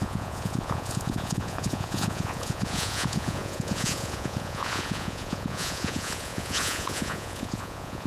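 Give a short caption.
Hoofbeats of a cantering horse on grass, a run of dull thuds.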